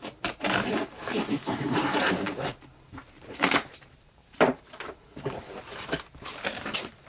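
Packing tape being torn open along the seam of a cardboard shipping box: a long rasping rip, then several sharp crackling tears as the cardboard flaps are pulled apart.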